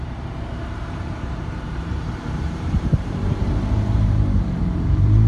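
A motor vehicle engine running close by, a low hum that swells louder from about three and a half seconds in. A brief knock about two and a half seconds in.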